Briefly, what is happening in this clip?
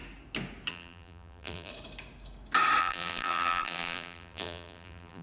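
Light switch clicks.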